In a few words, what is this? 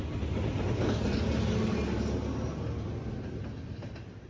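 freight train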